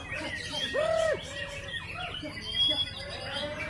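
Several caged white-rumped shamas (murai batu) singing at once: a dense tangle of overlapping whistles, chirps and rasping calls, with a loud, low arched note about a second in.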